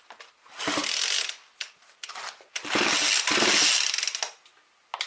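McCulloch Eager Beaver two-stroke chainsaw engine being cranked on its recoil starter cord with the spark plug out for a spark test, so it spins over freely without compression. There is a short pull about a second in, then a longer, louder one around three seconds, with the starter ratcheting and whirring.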